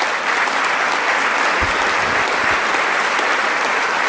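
Audience applauding: many people clapping at once in a steady, dense patter.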